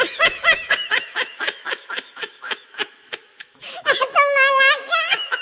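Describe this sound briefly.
A person laughing hard.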